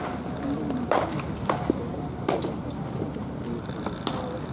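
About five sharp pops at uneven intervals, the loudest about a second in: baseballs smacking into leather gloves during catch practice.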